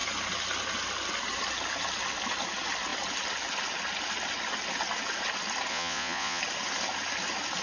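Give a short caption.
Ornamental fountain: water from the jets splashing into the basin and spilling over a stone weir, a steady rushing splash.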